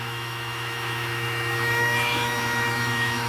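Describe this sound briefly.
Handheld trim router with a 5/16-inch rounded bit spinning up to a steady high whine and cutting a groove into the plastic top trim of a chest freezer.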